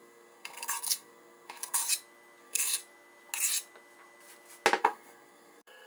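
Metal spoon scraping thick whipped cream from the inside of a stainless steel bowl, about five short scrapes roughly a second apart. About four and a half seconds in comes a single louder metal knock.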